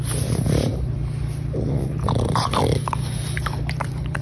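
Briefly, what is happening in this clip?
Pug puppy gnawing on a hard bone-shaped dog biscuit: irregular small crunches and clicks.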